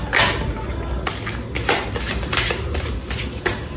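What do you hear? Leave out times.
A deck of tarot cards being shuffled by hand: an irregular scatter of soft flicks and taps as the cards slip against each other, a few of them sharper.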